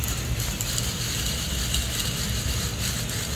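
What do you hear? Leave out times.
A fishing reel being cranked as braided line winds onto it off a spool pressed between two tennis balls for tension, under a steady low rumble.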